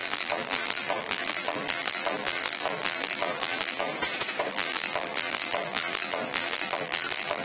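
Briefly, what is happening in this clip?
24/6 office staple making machine running.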